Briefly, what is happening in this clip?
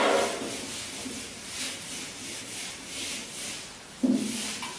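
Whiteboard being wiped with a duster: a run of rubbing, swishing strokes.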